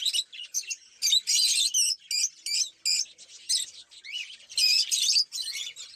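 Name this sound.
budgie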